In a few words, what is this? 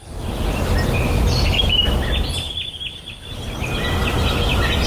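birds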